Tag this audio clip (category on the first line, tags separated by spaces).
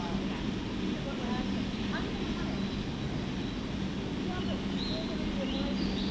Soundscapes > Nature
alice-holt-forest nature natural-soundscape artistic-intervention raspberry-pi soundscape sound-installation modified-soundscape weather-data phenological-recording data-to-sound Dendrophone field-recording